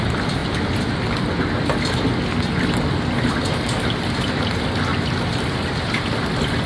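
Stormy wind and rain: a steady rush of wind with scattered raindrop ticks and a low rumble of wind on the microphone.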